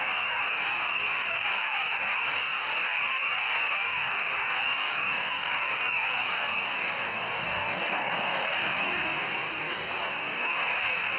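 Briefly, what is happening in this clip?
Shortwave static from a Tecsun PL-310ET portable receiver's speaker, tuned to 12104 kHz: a steady rushing hiss that swells and fades slowly, as a weak signal drifts in and out of the noise.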